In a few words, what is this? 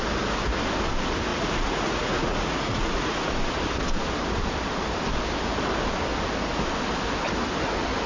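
footsteps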